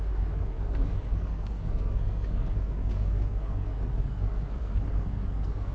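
Steady low electrical hum under a rumbling background noise, with no speech.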